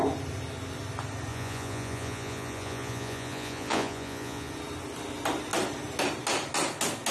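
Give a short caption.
A hammer striking the wooden planks of a boat hull: a few light taps, a single hard blow.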